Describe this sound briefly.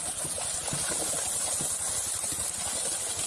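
Many large fish thrashing and splashing in a crowded seine net in shallow pond water, a continuous churning splash. A steady low rumble runs underneath.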